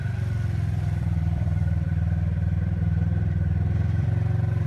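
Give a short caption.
Vehicle engine idling steadily close by.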